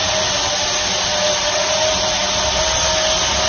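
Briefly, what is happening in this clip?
A short beep.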